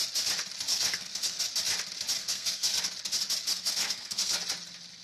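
Facit ESA-0 electric pinwheel calculator working through a long automatic multiplication: a rapid, continuous mechanical clatter over a steady motor hum, stopping about four and a half seconds in as the product is reached.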